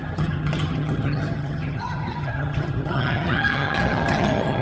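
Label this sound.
ball kicks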